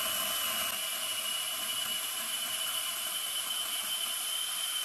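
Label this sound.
chainsaw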